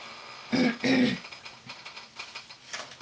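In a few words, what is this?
person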